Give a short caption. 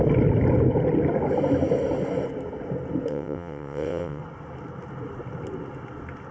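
Underwater recording of a scuba diver's breathing.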